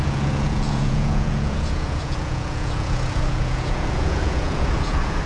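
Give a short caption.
Heavy diesel semi-truck engines on Peterbilt tractor-trailers running as the trucks pull away and drive past, a deep steady rumble. The engine note rises and falls as they shift gears.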